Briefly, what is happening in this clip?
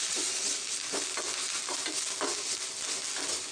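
A tadka of mustard seeds, urad dal, curry leaves, chillies and grated ginger sizzling in hot oil in a steel kadai.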